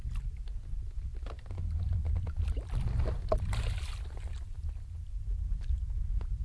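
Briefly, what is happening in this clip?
Water splashing and small knocks as a wooden landing net is dipped into the lake and a hooked brook trout is netted beside the boat.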